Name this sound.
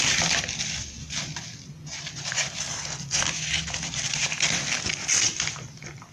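paper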